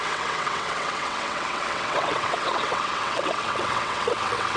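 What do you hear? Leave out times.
Steady mechanical running noise of a Stirling engine worked as a heat pump, with a strong high hum and scattered small clicks.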